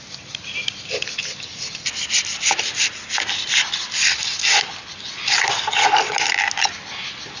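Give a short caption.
Kitchen knife cutting and scraping through raw pig feet on a wooden cutting board: a run of sharp clicks and rasping strokes as the blade works through skin and gristle and taps the board.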